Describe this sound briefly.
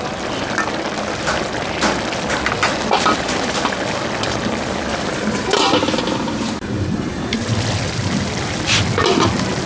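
Prawn and taro-stolon curry simmering steadily in a large metal karahi, with a few sharp knocks.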